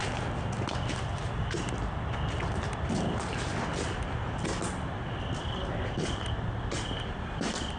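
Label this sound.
footsteps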